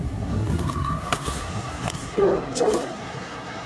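A dog barks twice in quick succession, a little past halfway through, over a low rumble and a few faint clicks.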